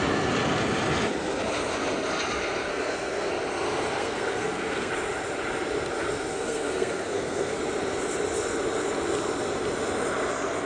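Boeing 737-800's CFM56 turbofan engines: a steady, loud jet rumble as the airliner comes in to land and rolls out along the runway.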